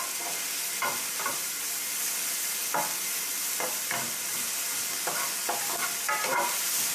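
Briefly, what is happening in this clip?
Sliced mushrooms and garlic sautéing in oil in a frying pan, with a steady sizzle, while a spatula stirs them, knocking and scraping against the pan in frequent irregular clicks.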